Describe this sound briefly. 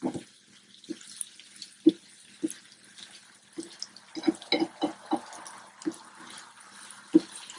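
Wooden spatula stirring a pan of cooked green beans and tomato, knocking and scraping irregularly against a nonstick frying pan, with a light sizzle from the oily mixture over medium heat.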